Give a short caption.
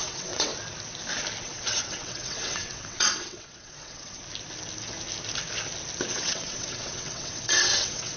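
A metal spoon stirring chicken curry in a stainless steel pan, with sharp clinks of spoon on pan now and then, over a steady sizzle of the curry cooking.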